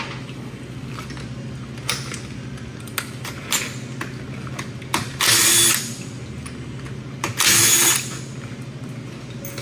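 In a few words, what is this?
cordless drill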